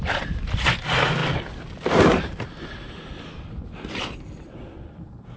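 Several irregular crunches and scrapes on snow-covered lake ice, the loudest about one and a half seconds in.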